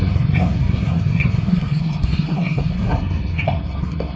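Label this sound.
vehicle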